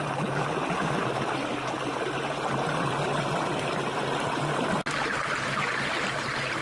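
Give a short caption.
A small stream flowing over grass and stones: a steady splashing and trickling of water.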